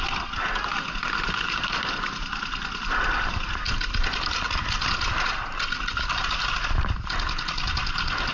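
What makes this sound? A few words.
paintball marker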